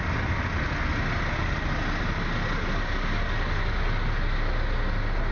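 Large coach bus's diesel engine running close by, a steady loud low rumble under a broad noisy hiss.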